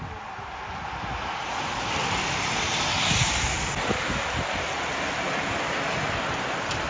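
Rushing tyre hiss of a large pack of road bicycles passing close on tarmac, swelling to a peak about three seconds in, with wind buffeting the microphone.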